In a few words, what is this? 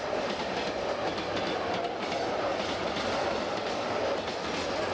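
freight train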